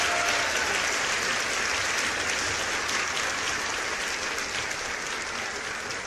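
Audience applause, a dense steady clapping that slowly dies away at the end of a performance.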